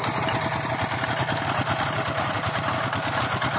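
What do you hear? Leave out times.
Engines of two walking (two-wheel hand) tractors, single-cylinder diesels, running steadily as the tractors pull ploughs through dry soil, with a fast even chugging.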